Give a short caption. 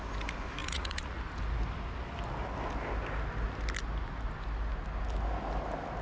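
Tuxedo cat crunching dry kibble.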